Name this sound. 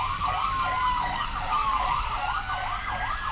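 siren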